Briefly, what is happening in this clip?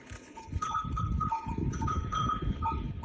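Metal neck bells on camels clanking in quick irregular runs as the animals move their heads, ringing at two pitches, one a little higher than the other. Low rumbling noise comes and goes underneath.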